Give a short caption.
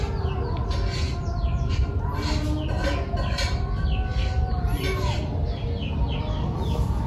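Small tabby kitten mewing in a few short cries, with many quick, high, falling bird chirps in the background.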